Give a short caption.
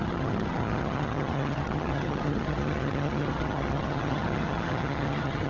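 Paramotor engine and propeller running steadily in flight, the pitch wavering slightly up and down with the throttle.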